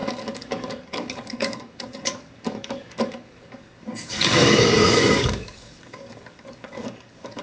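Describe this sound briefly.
Small irregular plastic clicks as the float-height adjustment knob of a toilet fill valve is turned.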